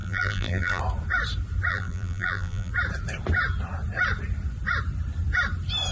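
Crows cawing over and over in a steady run, nearly two caws a second. A single sharp click sounds about three and a half seconds in.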